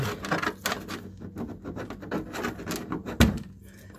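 A TV's power cord being pulled out of the socket on the back of the set: small plastic clicks and rustles of handling, with one sharp knock about three and a half seconds in.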